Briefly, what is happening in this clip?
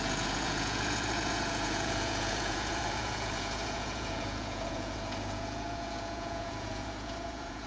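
Massey Ferguson 385 tractor's four-cylinder diesel engine running as it pulls a tillage implement across plowed ground, with a steady whine over the engine note.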